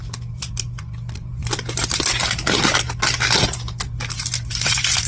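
Thin plastic packaging bag being handled and opened by hand: a few sharp little clicks at first, then crinkling and rustling of the plastic from about one and a half seconds in.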